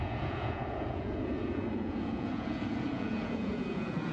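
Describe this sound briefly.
Jet airliner engines running close by, a loud rushing noise with a high whine.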